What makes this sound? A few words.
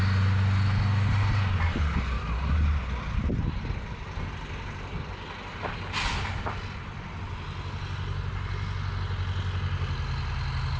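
truck engine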